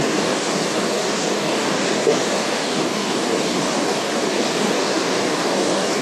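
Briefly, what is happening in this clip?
Mountain stream rushing steadily over rocks and a small cascade.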